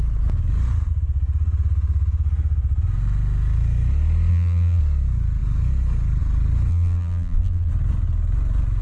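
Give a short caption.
A motorcycle engine running under a heavy low rumble.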